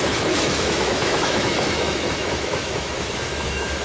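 Freight train of covered hopper cars rolling past, its steel wheels clattering over the rails. The sound eases off as the last car goes by.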